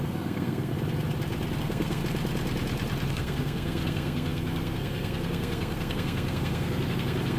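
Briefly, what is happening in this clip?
Samsung front-loading washing machine spinning its drum at speed with an unbalanced load in service-mode spin test, a loud steady running hum with a fast rattle from the drum.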